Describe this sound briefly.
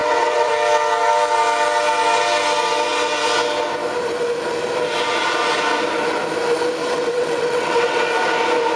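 CN diesel freight locomotives' multi-chime air horns blowing long blasts over the rumble of a freight train's cars rolling past on the rails.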